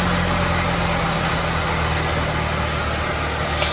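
Tractor-driven wheat thresher running: a steady engine drone with the machine's dense mechanical noise. There is a brief click near the end.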